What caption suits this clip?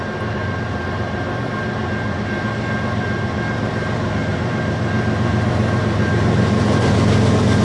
Sound effects > Other mechanisms, engines, machines
BNSF WB 3 Locomotives Intermodal 25 mph STEREO
Stereo train recording at the famous Rochelle Railroad Park, Rochelle, IL. ORTF recording with small diaphragm condensers into Sound Devices Mixpre6. Recorded June 16, 2025.
train, Burlington-Northern, Rochelle-Railroad-park, BNSF, Santa-fe, locomotive